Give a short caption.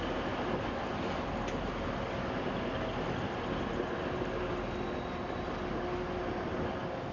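TransPennine Express Class 185 diesel multiple unit running past with a steady diesel engine note.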